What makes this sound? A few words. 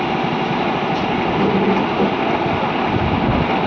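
crank mechanism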